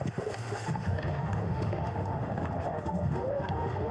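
Muffled underwater gurgling and bubbling, typical of a scuba diver's exhaled air from the regulator, over a choppy low rumble.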